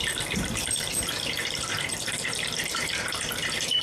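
A thin stream of water pouring steadily from a small hole in a plastic bottle into a glass dish that already holds water, making a continuous light trickling splash.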